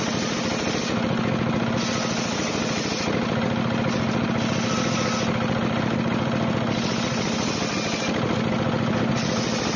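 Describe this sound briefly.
Circular sawmill blade driven by a 24 hp diesel engine, ripping mahogany planks under load. The engine and blade drone steadily.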